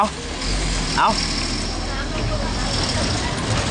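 A steady low engine rumble starts about half a second in and runs on, with a faint high whine above it. Two short spoken exclamations come near the start.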